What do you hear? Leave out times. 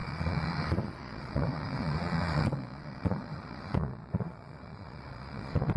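Distant aerial fireworks shells bursting: booms in quick, irregular succession, some in clusters, over a steady low rumble.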